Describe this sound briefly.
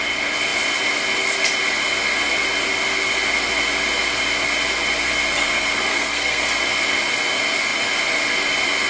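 Steady background machine noise: a constant whirr with a high whine running through it, unchanging throughout.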